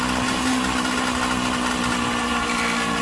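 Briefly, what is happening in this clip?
Tomos Standard moped's single-cylinder two-stroke engine running while riding.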